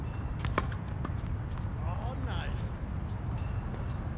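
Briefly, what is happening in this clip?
Tennis balls struck by racquets and bouncing on a hard court in a rally.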